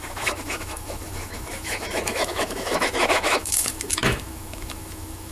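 Applicator tip of a liquid-glue bottle rubbing and scratching along the edges of a cardstock layer, followed by two sharp clicks about half a second apart as the layer is handled.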